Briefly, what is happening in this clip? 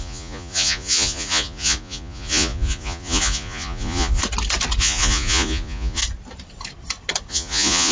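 Plastic packaging crinkling and rustling as hands handle and open it, going in fits and starts with a few brief pauses.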